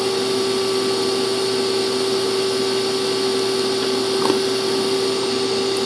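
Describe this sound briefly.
DC TIG welding arc on titanium and stainless steel: a steady hiss with a constant hum, and a few faint crackles.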